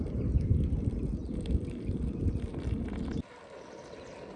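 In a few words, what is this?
wind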